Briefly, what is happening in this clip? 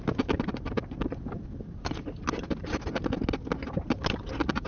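Close-up eating sounds of chocolate desserts: biting and chewing chocolate-coated ice cream bars and chocolate cake, a fast, dense run of crackles, clicks and crunches.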